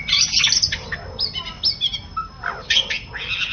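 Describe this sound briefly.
White-rumped shama singing: a varied run of loud whistled phrases and sharp calls.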